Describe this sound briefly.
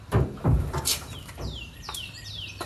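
The hood of a 1952 Dodge Coronet being unlatched and swung open.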